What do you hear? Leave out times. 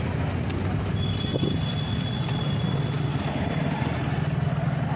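Street traffic: a steady mix of engine hum and road noise from passing scooters and light vehicles.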